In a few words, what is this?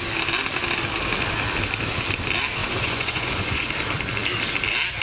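snowmobile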